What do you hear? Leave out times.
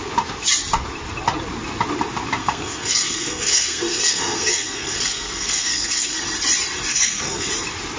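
Bullock-driven Persian wheel (rehat) well turning fast.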